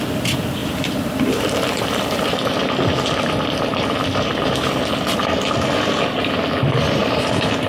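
Pork bubbling and sizzling in its own juices in a metal cooking pot, a steady hiss full of small crackles. Near the end a wooden spatula stirs the meat, with one sharp knock against the pot.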